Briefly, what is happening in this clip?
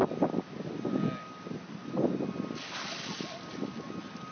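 A bucket of ice water dumped over a person's head.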